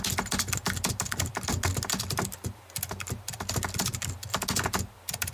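Computer keyboard typing: rapid, uneven runs of key clicks, with a short break about three seconds in, ending abruptly.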